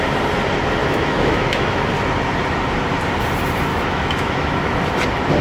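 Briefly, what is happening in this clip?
Steady drone of idling semi-truck diesel engines with a faint steady whine.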